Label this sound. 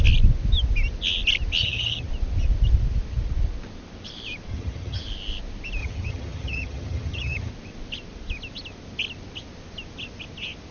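poultry chicks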